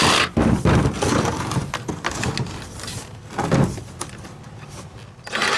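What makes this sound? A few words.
power saw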